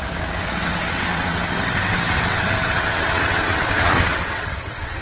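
1955 Chevy truck engine with a freshly rebuilt Edelbrock carburetor, running on cold-start fast idle with the choke on. The sound swells slowly to a peak about four seconds in as the throttle is worked to kick it down off the fast idle, then settles to a lower, quieter idle.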